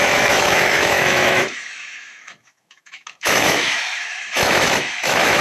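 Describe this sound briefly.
Budget 5 kg electric demolition breaker hammer chiselling a hole into a brick wall.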